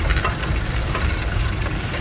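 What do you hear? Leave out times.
Low steady rumble of a slow-moving vehicle running alongside, with many faint light ticks scattered throughout.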